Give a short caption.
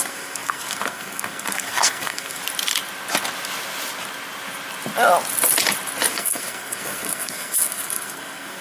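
Felt-tip markers clicking and clinking against one another as they are picked up and gathered by hand.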